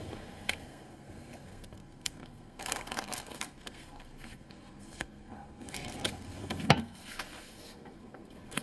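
Red paper angpao envelopes being handled, rustling and crinkling, with scattered clicks and taps from fingers on the paper.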